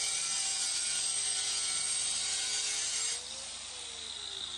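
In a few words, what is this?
power tool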